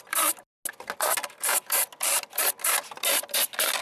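Cordless drill with a countersink bit boring into treated pine, the cutting heard as a rapid series of short rasping strokes, about four a second, with a brief break near the start.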